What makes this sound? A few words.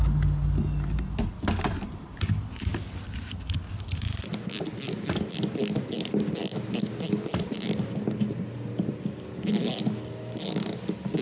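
ratchet wrench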